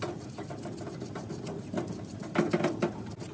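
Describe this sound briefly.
A stiff-bristle parts-washer brush scrubbing a carburetor body in fast strokes, with cleaning fluid running through the brush and splashing off the metal.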